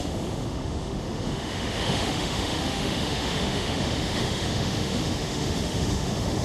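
Surf breaking and washing up a sandy beach, the hiss of the breakers growing louder about one and a half seconds in, with wind buffeting the phone's microphone.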